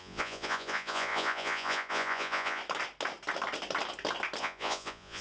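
A small audience applauding: many hands clapping irregularly, dying away near the end.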